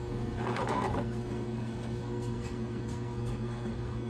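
Cardboard box being opened by hand: a short scraping rustle a little under a second in as the inner tray slides out of its sleeve, then a few faint light taps, over a steady low hum.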